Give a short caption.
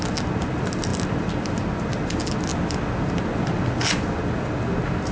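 Room tone.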